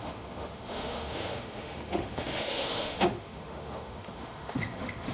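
A man's two hard, hissing exhales as he strains on a wrench against a seized brake-caliper bolt that will not break loose, with two sharp metallic clicks of the wrench on the bolt.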